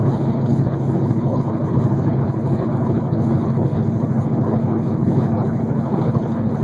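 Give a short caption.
Turbocharged Camaro IROC-Z's stroked 6.0-litre truck V8 with an 88 mm turbo, heard from inside the car as it moves slowly in traffic: a steady deep drone.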